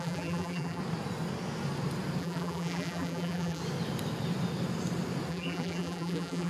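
Outdoor ambience: a steady low hum under faint background noise, with two faint short chirps, one about half a second in and one near the end.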